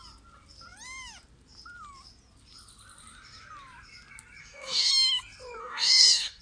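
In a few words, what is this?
kitten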